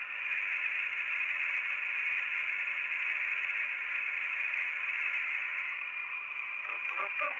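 Steady hiss of an open space-to-ground radio channel, a band of static with a faint steady tone running under it; a voice comes back on the link near the end.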